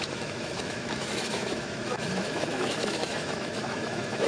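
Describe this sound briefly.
Indistinct voices of people chatting in the background, with no one voice up close. A faint, steady high-pitched whine runs underneath, and there are a few light clicks.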